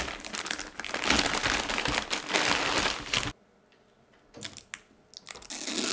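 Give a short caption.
Clear plastic packaging bag crinkling and rustling as a boxed hot-air rework station is lifted out of its foam insert and unwrapped.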